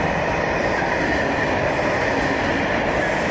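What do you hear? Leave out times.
A Freightliner diesel locomotive passing close by.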